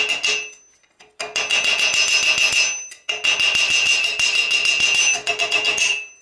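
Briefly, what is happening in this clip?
A power tool working steel.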